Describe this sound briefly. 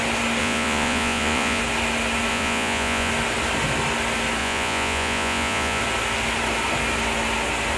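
Seibu 2000 series field-chopper-controlled electric train running, heard from inside a passenger car: a steady rumble of wheels on rail and traction motor noise.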